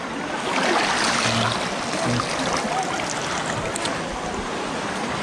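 Muddy water sloshing and splashing around people wading waist-deep, with a louder swell of splashing about half a second in.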